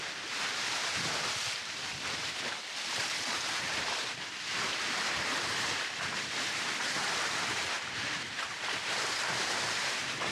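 Wind buffeting the microphone over the steady rush and splash of sea water along a sailing catamaran's bow as it moves under way.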